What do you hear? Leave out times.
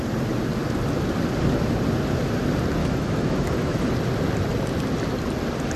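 Steady rushing outdoor ambience of wind and water.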